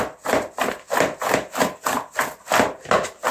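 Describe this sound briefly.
A plastic bowl of cut potato strips being shaken on a counter.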